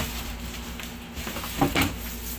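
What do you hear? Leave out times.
Cardboard box being handled as a motorcycle helmet in a cloth bag is pulled out of it.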